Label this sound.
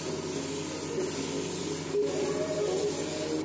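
airbrush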